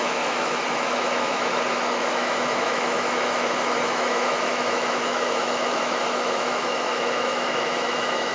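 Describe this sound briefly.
Hair dryer running steadily on one setting, blowing hot air to melt crayons glued to a canvas. It makes an even rush of air with a steady hum.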